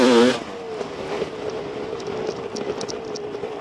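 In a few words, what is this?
dirt bike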